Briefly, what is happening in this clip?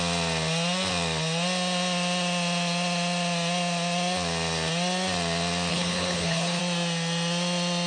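Husqvarna 395 XP two-stroke chainsaw on an Alaskan sawmill with a 36-inch bar, running at full throttle as it rips lengthwise through a large sycamore log. Its steady pitch sags briefly a few times.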